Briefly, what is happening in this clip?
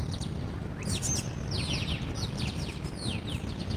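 Birds chirping.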